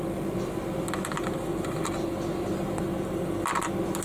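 Small plastic Panlos building bricks clicking as they are handled and pressed together: a few light clicks about a second in, then a louder cluster of clicks near the end, over a steady low hum.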